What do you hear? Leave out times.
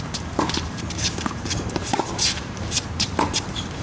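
Tennis rally on a hard court.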